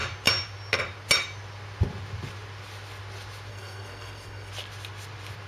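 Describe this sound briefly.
Hammer striking a steel drift bar to tap a taper roller bearing race home on the output shaft of a Land Rover LT76 transfer box.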